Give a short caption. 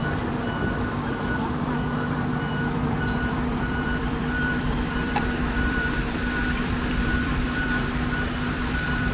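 Diesel engines of road-paving machinery, a dump truck and an asphalt paver, running with a steady drone.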